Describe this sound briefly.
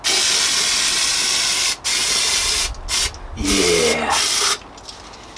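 Compressed-air blow gun blasting into the oil passages of a VW air-cooled 1300 crankcase half, blowing out debris and wash liquid.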